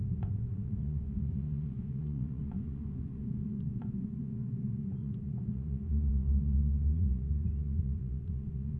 Support Cable for Pylon
Recording of support cable for an electricity pylon during high winds with foliage rubbing against the cable